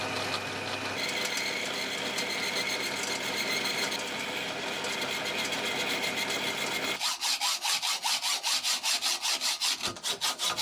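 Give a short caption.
Metal lathe drilling into a spinning metal bar with a large twist drill, running steadily.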